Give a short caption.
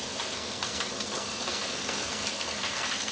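Fish fillets sizzling as they fry in a hot frying pan: a loud, steady hiss.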